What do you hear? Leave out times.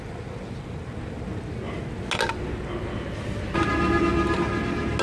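Metal spatula scraping and clanking against a large metal wok as stir-fried cabbage and pork is turned and scooped out, over a light sizzle.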